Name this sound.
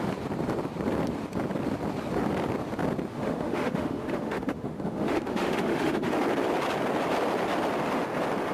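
wind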